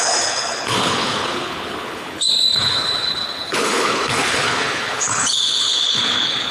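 A basketball bounced on a hardwood gym floor, a handful of separate bounces a second or more apart, each echoing in the large hall. Sneakers squeak briefly on the floor.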